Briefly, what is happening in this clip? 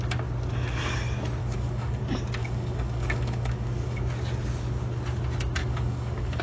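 Scattered light clicks and taps of hands working loose parts inside a metal desktop computer case.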